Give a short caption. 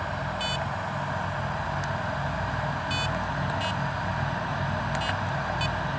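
The cooling fan of a Gens Ace D300 LiPo charger runs steadily. Over it the charger gives about seven short, unevenly spaced beeps as its buttons are pressed to stop a channel and change the charge current.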